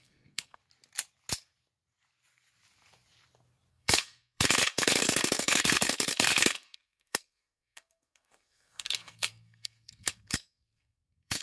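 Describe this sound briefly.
Suppressed .22 LR AR pistol, with a Dead Air Mask suppressor and a Franklin Armory BFS3 binary trigger, firing rapid strings of shots, with a round on each pull and on each release of the trigger.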